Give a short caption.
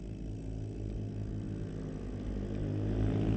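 Light rattling clicks as the bicycle rolls over a concrete road.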